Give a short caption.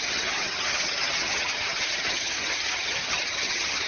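Glass jars clattering against each other on the plastic chain conveyors of a running bottle-filling line: a steady, dense rattle with a faint high whine from the machinery.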